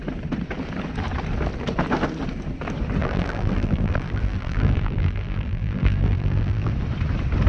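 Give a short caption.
Mountain bike descending a rough dirt and gravel trail at speed: wind buffeting the microphone, tyres crunching over loose stones and the bike rattling over bumps, with many scattered sharp clacks.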